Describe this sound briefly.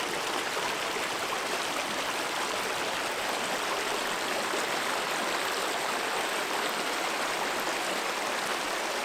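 Shallow, boulder-strewn river running over rocks and small rapids.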